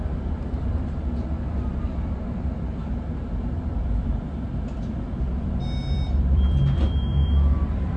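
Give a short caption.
Scania N280UB CNG city bus heard from inside the passenger cabin while driving, with a steady low engine drone and road noise.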